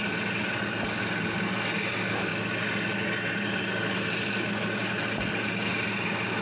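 Steady drone of a shirasu fishing boat's engine running at speed, heard from shore along with the wash of its bow wave. A few sharp clicks come in the second half.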